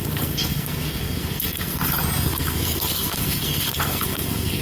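An engine running steadily as a low hum, with scattered light clicks over it.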